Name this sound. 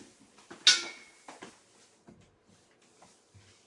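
knock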